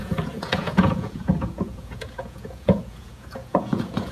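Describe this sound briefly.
Bearded dragon's claws scratching and tapping on paper towel as it walks.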